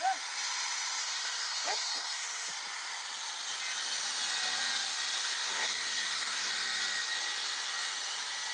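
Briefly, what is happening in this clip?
Handheld circular saw mounted upside down under a workbench as a makeshift rip saw, running continuously with its trigger clamped on while lengths of timber are ripped through the blade.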